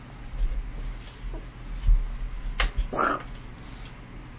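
Soft knocks and rustles as a cat shifts inside an empty steel-and-plastic PC case and a hand moves against it, with a click and then a short breathy rasp about three seconds in.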